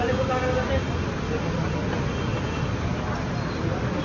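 Steady traffic-like street noise, with a voice talking briefly in the first second.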